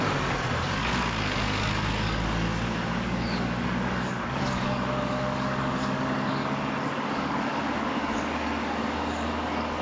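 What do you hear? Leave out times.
Motor vehicle engines idling and running slowly nearby as a steady hum.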